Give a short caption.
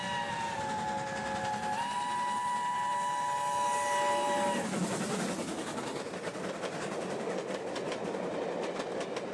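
Steam locomotive's whistle sounded in one long chord-like blast, dipping briefly in pitch and coming back up, as the engine approaches.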